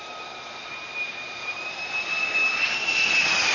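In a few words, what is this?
jet engine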